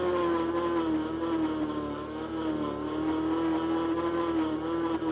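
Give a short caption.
ATV engine running under way.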